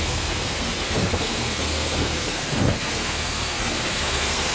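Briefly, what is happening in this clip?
Heavy rain and strong wind of a violent storm, a dense, steady rushing noise.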